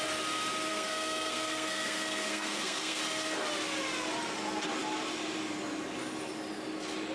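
Electric power tool motor running with a steady whine that winds down in pitch about three and a half seconds in, with a couple of sharp knocks as it slows and a hiss throughout.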